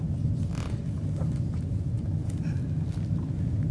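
Steady low rumble, with a soft rustle about a second in as a picture book's page is turned.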